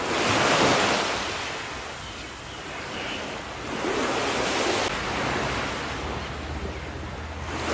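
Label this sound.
ocean waves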